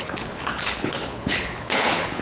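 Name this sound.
sanding block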